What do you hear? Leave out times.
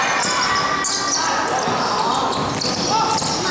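Basketball game sounds: a ball bouncing on the court among several players and spectators shouting and calling out.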